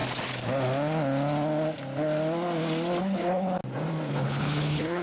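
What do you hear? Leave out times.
Rally cars at full throttle on a gravel stage, one after another. The engines rev high, their pitch climbing through the gears and dropping sharply on shifts and lifts, over the hiss of tyres on loose gravel.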